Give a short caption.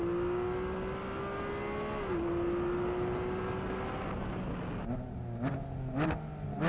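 Porsche 718 Cayman GT4 RS's naturally aspirated 4.0-litre flat-six revving hard through upshifts, each a climbing note cut off by a sharp drop in pitch.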